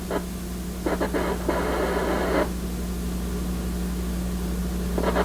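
VHF communications receiver being tuned by hand across the high VHF band. Faint short snatches of signal come through its speaker, with a burst of static about one and a half seconds in, over a steady low hum.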